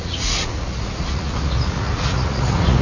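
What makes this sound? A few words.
cat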